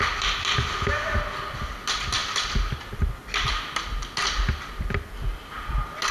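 A dozen or so sharp clicks and taps, irregularly spaced, over a faint steady hum, heard during an indoor airsoft skirmish.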